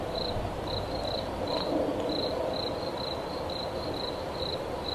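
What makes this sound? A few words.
cricket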